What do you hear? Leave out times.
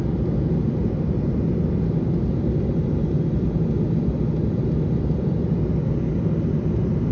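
Steady low drone of an airliner at cruise altitude heard inside the passenger cabin: jet engine and airflow noise.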